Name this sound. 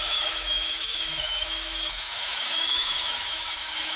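sanding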